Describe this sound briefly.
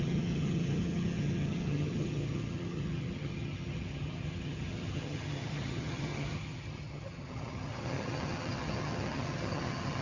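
Diesel intercity bus engines running at idle.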